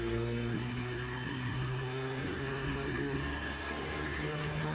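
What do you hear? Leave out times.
Car engine and quad-pipe exhaust pulling under load on a rolling-road dyno.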